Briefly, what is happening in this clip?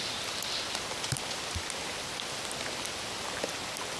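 Wet snow and drips pattering down through snowy trees.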